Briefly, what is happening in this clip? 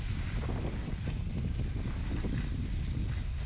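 Wind buffeting the microphone of a moving skier's camera, over the steady hiss and scrape of skis sliding on groomed snow.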